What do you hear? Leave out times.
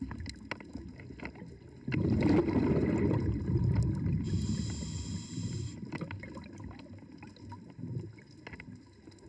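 Scuba diver breathing through a regulator underwater.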